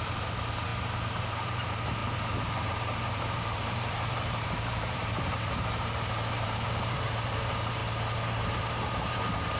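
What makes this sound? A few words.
diesel engine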